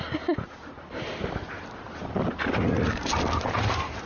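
Siberian huskies tugging and tussling over a large rubber horse ball with a handle, with dog sounds and scuffling on gravel, loudest about three seconds in.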